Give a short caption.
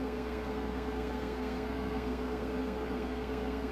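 Steady machine hum: a constant mid-pitched tone over a soft hiss.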